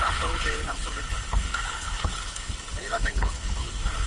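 Low wind rumble on the microphone, with two short bursts of a person's voice, one near the start and one about three seconds in.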